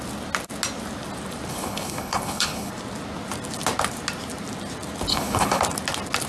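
Plastic spatula working sticky, partly set glutinous rice flour dough in a glass bowl: soft squishing with irregular sharp clicks and taps as the spatula knocks against the glass. The dough has set in places after its first microwave heating, and the firm and soft parts are being mixed together.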